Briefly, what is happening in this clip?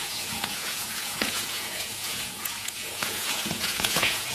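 Paper wrapping being unrolled and pulled open with a continuous rustle.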